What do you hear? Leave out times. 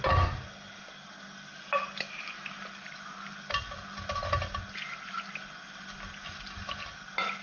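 Pot and kitchen utensils clinking and knocking while sour cherries are handled for cooking down into a jam-like filling.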